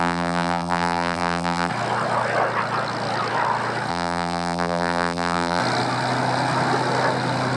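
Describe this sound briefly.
Supermarine Spitfire's Rolls-Royce Merlin V12 engine running steadily at low taxiing power, its propeller turning.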